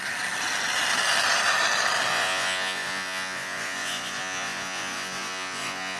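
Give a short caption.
Model railway goods train running past close by: the locomotive's small electric motor and gears whirring and the wagon wheels rattling and clicking on the track.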